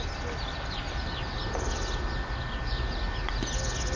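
A single sharp click near the end as a putter strikes a golf ball firmly out of a shallow sand bunker. Birds chirp throughout.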